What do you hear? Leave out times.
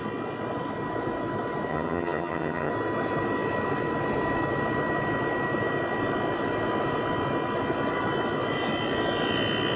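Heat pump running in air-conditioning mode.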